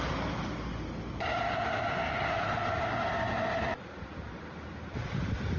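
Train passing on an elevated railway line, with a steady high whine that starts about one and a half seconds in and cuts off abruptly near four seconds. A car's low engine rumble rises near the end.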